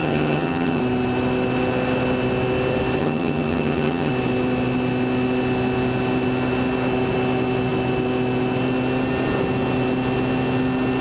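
The motor and propeller of a radio-controlled scale de Havilland Tiger Moth model heard from on board in flight: a steady drone at a constant throttle with even overtones over a rush of air.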